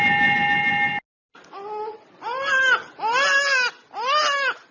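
A short ringing tone for about a second, then a man's voice fake-crying like a small child: about five rising-and-falling wailing sobs in a row.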